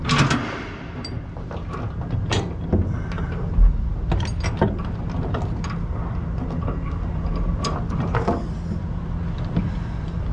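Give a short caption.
Ratchet being worked to tighten a cargo tie-down.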